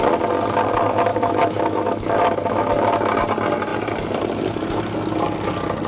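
Wacker Neuson vibratory plate compactor running steadily, its engine and vibrating plate compacting freshly raked hot-mix asphalt.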